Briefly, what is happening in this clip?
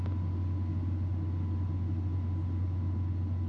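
Boeing 777 cabin noise in flight: the steady drone of the jet engines and rushing airflow, with a thin steady whine on top.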